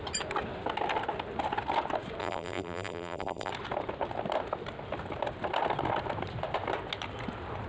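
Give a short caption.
Irregular metallic clicks and knocks of spanners and fittings as the motorcycle's rear axle and chain adjuster are worked on and tightened by hand.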